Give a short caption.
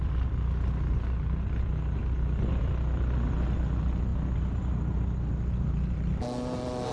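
Plow truck's engine running while pushing snow, a steady low rumble.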